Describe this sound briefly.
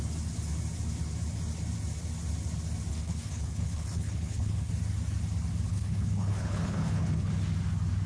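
Chevrolet Silverado pickup's engine idling steadily close by, a low even rumble.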